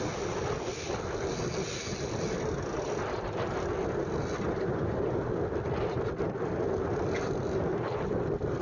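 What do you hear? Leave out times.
Fishing boat's engine running steadily, a constant low hum under a rushing noise.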